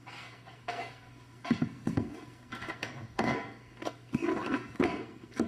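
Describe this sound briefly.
Kitchen clatter: a quick series of knocks and clacks of a plastic food container and utensils being handled on a counter.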